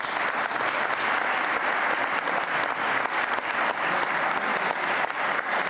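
Audience applauding, the clapping breaking out suddenly just after the start and going on steadily.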